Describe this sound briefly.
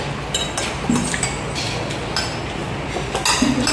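Metal spoons clinking and scraping on ceramic plates and bowls during a meal, in scattered separate clicks.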